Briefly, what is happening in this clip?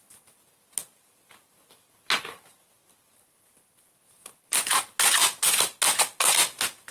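A tarot deck being shuffled by hand on a cloth-covered table. A few single card snaps come first.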